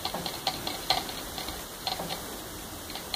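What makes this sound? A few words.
guinea pig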